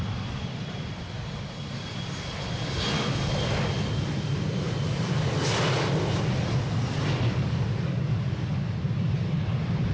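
Embraer E-Jet regional jet's turbofan engines running, a steady low rumble with a thin high whine on top, swelling as the aircraft passes and loudest about five and a half seconds in.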